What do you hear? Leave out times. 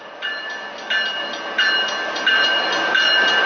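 CSX diesel locomotive's multi-chime horn sounding four blasts for a street grade crossing.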